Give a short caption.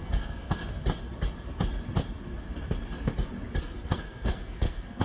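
Passenger coaches running past along a platform.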